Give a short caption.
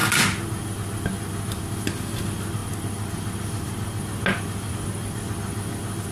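Scattered light clicks and knocks of a silicone spatula and mixing bowl against a paper-lined cake pan as sponge batter is spread and scraped out.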